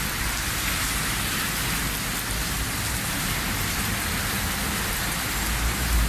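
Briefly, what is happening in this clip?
Heavy rain pouring steadily onto the street and pavement, a dense even hiss, with cars swishing through the standing water now and then.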